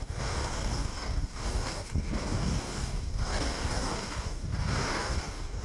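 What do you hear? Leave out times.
Skis hissing and scraping over snow on a downhill run, with many short scrapes, and wind buffeting the microphone.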